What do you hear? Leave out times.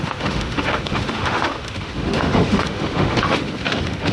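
Mountain bike riding over a rough dirt and gravel trail: tyres crunching over stones and leaves, with frequent clicks and rattles from the bike.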